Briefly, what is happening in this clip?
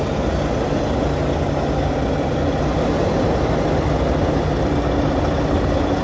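Heavy tow truck's Cummins diesel running steadily, with several short air hisses from its air system early on.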